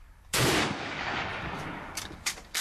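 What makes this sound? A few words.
rifle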